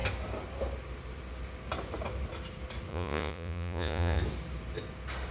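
Cooking utensils tapping and clinking against a griddle pan and an oil bowl, several short sharp knocks with the sharpest near the end, over a low steady rumble.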